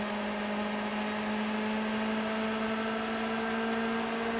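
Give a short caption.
Motorcycle engine running at steady revs under way, with wind and road rush.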